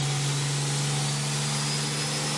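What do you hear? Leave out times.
Turbocharged Nissan Z31's engine running on a chassis dyno, held at steady speeds.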